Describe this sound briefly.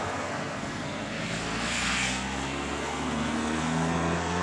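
A car driving past on asphalt.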